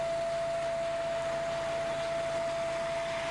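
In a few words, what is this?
truck engine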